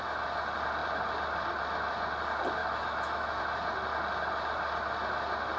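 Sound-equipped HO scale model diesel locomotive running, its onboard speaker playing a steady diesel engine rumble.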